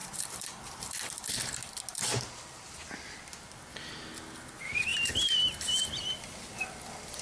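Pliers clicking and copper wire scraping against the steel core as the last secondary windings of a microwave oven transformer are wiggled and pulled out. A few sharp clicks come in the first three seconds, and a brief high, wavering squeak comes a little past the middle.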